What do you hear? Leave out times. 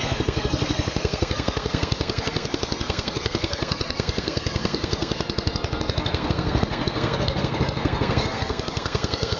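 Homemade engine-driven table circular saw ripping a teak log into boards: the engine runs steadily while the spinning blade cuts through the wood with a rasping whine that swells and eases several times as the log is pushed through.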